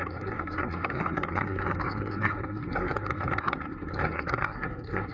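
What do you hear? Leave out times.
Polaris RZR side-by-side's engine running at low trail speed over rough ground, with frequent rattles and knocks from the vehicle jolting over rocks.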